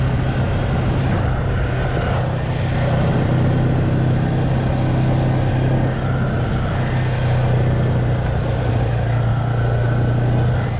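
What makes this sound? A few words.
ATV engine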